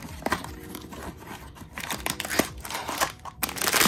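Paper cardboard box flaps being pulled open, then a plastic blind-box bag crinkling and tearing open, in scattered rustles and crackles that are loudest near the end.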